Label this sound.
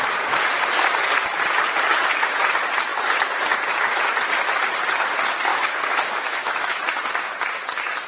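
applause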